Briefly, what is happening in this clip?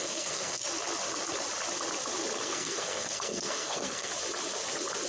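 Litti, dough balls stuffed with sattu, deep-frying in hot refined oil in a steel kadhai: a steady sizzle full of small crackles.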